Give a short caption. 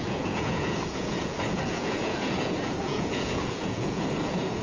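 Inside a 1985 R62A New York subway car running at speed through a tunnel: a steady, loud rumble of wheels on rail and running gear, with scattered clacks over the rail joints.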